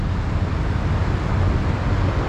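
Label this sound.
ocean waves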